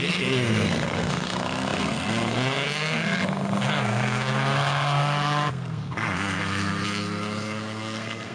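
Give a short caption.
Engines of a drag-racing truck and buggy running at the starting line.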